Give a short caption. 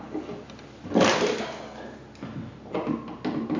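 Small handling noises of electrical work: clicks, taps and rustling as stripped wires are pushed into a plastic push-in wire connector in a plastic wall box.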